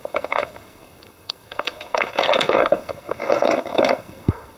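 Small plastic toys and Play-Doh tubs clattering against each other and a clear plastic storage box as they are rummaged through, in three short bursts of knocks and scrapes, with a single dull thump near the end.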